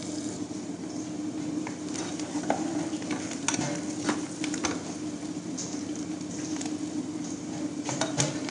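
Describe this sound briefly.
Diced onions sizzling as they sauté in a nonstick pan, with a wooden spoon stirring and knocking against the pan now and then. A steady low hum runs underneath.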